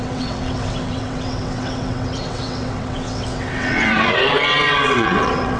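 Red deer stag bellowing once during the rut, a single roar of about a second and a half that starts about three seconds in, its pitch rising and then falling away.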